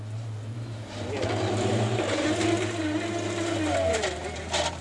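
Rally car engine revving hard as it approaches on a gravel stage, growing louder with its pitch climbing, then dropping about four seconds in as the driver lifts or changes gear. A couple of short sharp cracks come near the end.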